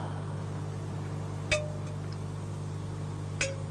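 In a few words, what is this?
sigh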